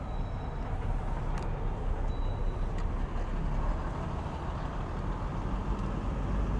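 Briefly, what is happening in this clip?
Steady low rumble of street traffic, with a few sharp clicks.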